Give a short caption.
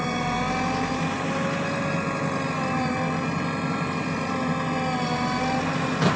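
JCB 3DX backhoe loader's diesel engine running steadily at working revs, its pitch sagging and recovering a few times under load from the digging work.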